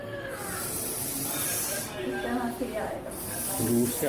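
A high hiss that comes and goes in stretches of about a second and a half, with faint voices in the background.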